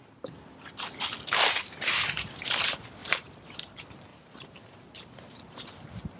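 Footsteps crunching through dry fallen leaves on a lawn: a run of loud crunches in the first half, then softer, scattered ones.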